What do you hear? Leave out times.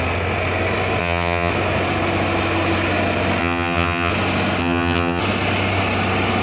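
Diesel engine of a Caterpillar motor grader running steadily under load as its blade pushes loose dark gravel along the roadbed.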